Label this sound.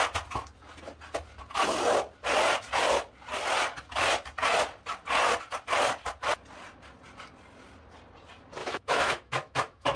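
trowel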